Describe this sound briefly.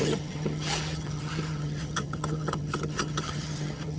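Cabin of a BMW i8 plug-in hybrid sports car on the move: a steady low drone that holds one pitch.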